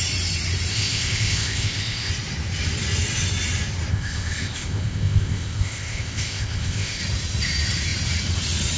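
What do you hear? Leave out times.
A train rolling by, a steady rumble of wheels on the rails with a hiss over it.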